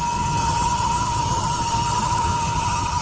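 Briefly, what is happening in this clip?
Nikon P900 camera's lens zoom motor whining steadily as it zooms out: a single high, slightly wavering tone over a faint hiss and hum.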